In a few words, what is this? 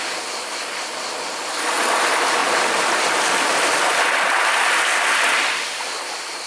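sea waves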